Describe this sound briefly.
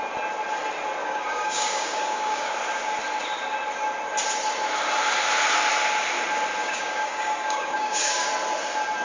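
Festoon cable system in motion: a steady mechanical rolling run with a constant whine, like wheels on a track, and a hiss that swells and drops several times.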